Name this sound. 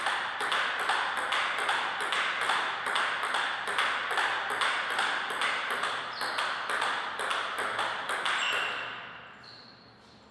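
table tennis ball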